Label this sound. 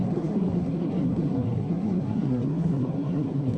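jet engine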